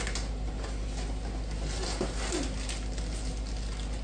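Cardboard box of brownie mix being opened and the plastic bag of mix pulled out: scattered crackles and rustles of cardboard and plastic. A brief hummed voice sound comes near the end.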